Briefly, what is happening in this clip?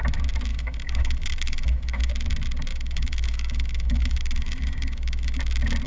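Wind buffeting the microphone in a low, uneven rumble, with water slapping and knocking against the hull of an inflatable boat.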